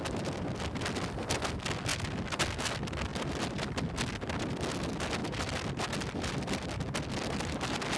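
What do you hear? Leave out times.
Steady wind buffeting on a motorcycle-mounted camera's microphone at road speed, with the motorcycle running underneath.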